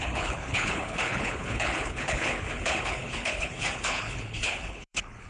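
Nesting colony of cattle egrets calling: a run of short, harsh croaks, a few a second, that breaks off suddenly about four and a half seconds in.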